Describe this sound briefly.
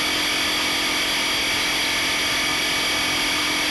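Bulkon hermetic refrigerant compressor, its shell cut open, running with no oil: a loud, steady mechanical noise with several constant tones over a dense high hiss, the sound of a compressor being run dry to destruction.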